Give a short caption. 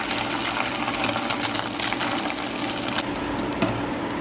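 Egg and glass-noodle batter frying in hot oil in a nonstick pan.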